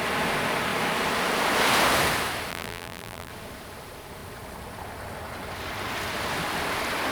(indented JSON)
{
  "title": "六塊厝, Tamsui Dist., New Taipei City - the waves",
  "date": "2016-04-16 07:16:00",
  "description": "Aircraft flying through, Sound of the waves\nZoom H2n MS+XY",
  "latitude": "25.24",
  "longitude": "121.45",
  "altitude": "5",
  "timezone": "Asia/Taipei"
}